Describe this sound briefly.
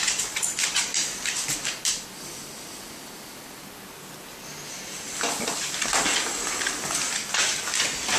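Dogs' claws clicking and scratching on a hardwood floor as a puppy and a larger dog move about.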